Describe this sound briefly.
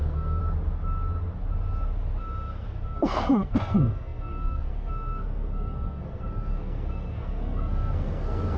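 A truck's reversing alarm beeping steadily over the low rumble of a heavy diesel engine, with cars passing close by several times.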